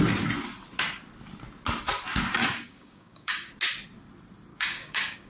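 Plastic push-button switch on a rechargeable LED work light clicking, pressed and released again and again to switch the lamp on and step through its settings; most presses give a pair of sharp clicks. A short rustle of handling comes first.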